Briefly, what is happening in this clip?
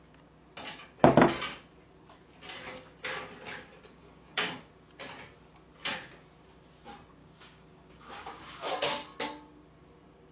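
A spoon and a measuring cup scraping and clinking against a glass mixing bowl as cake batter is scooped out, in irregular taps and scrapes.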